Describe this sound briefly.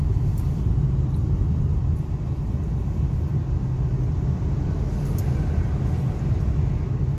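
Steady low rumble of engine and road noise inside a moving car's cabin, with a few faint light clicks here and there.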